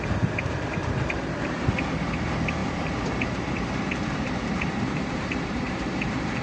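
Rain pattering on a car's roof and windshield, heard from inside the closed cabin over low road and engine rumble. A regular light ticking, about three a second, runs through it.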